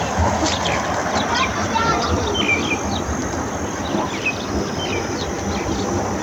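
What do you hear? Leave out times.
Domestic hens clucking softly now and then, with many short high chirps scattered throughout; faint overall.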